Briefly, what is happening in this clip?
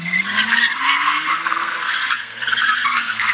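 BMW E46 coupe drifting.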